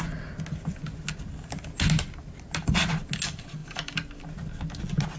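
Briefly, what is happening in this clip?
Small plastic Mega Bloks building pieces clicking and clattering as hands pick through a loose pile: a run of light, irregular clicks.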